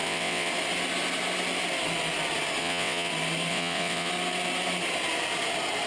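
Angle grinder disc grinding against a steel part that spins in a cordless drill's chuck, rounding off its edges. A loud, steady grinding hiss, with a motor whine that wavers slightly in pitch under load.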